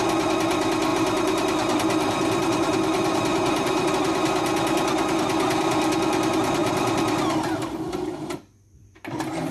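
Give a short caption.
CNY E960 computerised sewing/embroidery machine sewing a decorative stitch.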